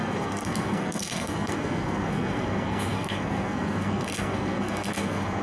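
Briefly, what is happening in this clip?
A few sharp snaps and small crackles as cured resin support struts are broken off a 3D print by hands in nitrile gloves, over the steady whir of a machine fan.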